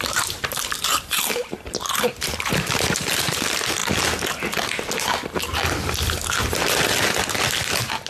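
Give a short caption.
Close-miked crunching and chewing of crisp Trader Joe's Jerk-style plantain chips: dense, irregular crackly bites throughout.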